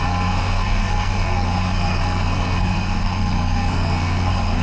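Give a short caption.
Fendt 714 tractor's six-cylinder diesel engine running steadily under load while pulling a land-leveling implement, heard from outside the cab, with a steady high whine above the engine note.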